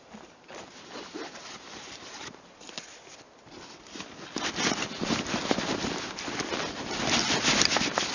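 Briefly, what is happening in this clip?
Nylon backpack being handled.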